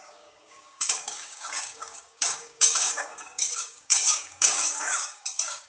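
Metal spatula scraping and clanking against a metal kadai (wok), stirring sliced onions frying in oil, in a run of repeated strokes that starts about a second in.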